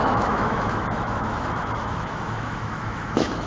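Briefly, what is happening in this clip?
Outdoor street ambience with traffic noise.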